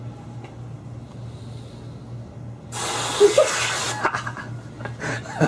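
Aerosol can of whipped cream spraying: a sudden loud hiss, starting about three seconds in and lasting about a second, over a faint low hum. Short sounds of a man's voice and rustling follow near the end.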